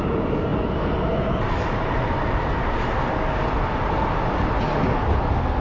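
Bucharest Metro train running through a tunnel, heard from inside the passenger car. There is a steady rumble of wheels on rails with a faint motor whine that rises in pitch as the train picks up speed after leaving the station.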